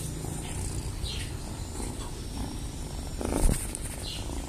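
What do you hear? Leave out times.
Domestic cat purring steadily.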